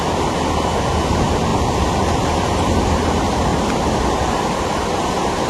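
Steady rushing noise, strongest in the low range, with no break or change.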